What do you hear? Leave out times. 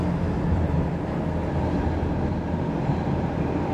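A Stockholm Metro C6 subway car running, heard from inside the car: a steady rumble of wheels on track.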